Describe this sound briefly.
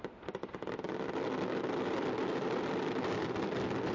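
Aerial fireworks display firing a rapid, continuous barrage of shell bursts and crackle.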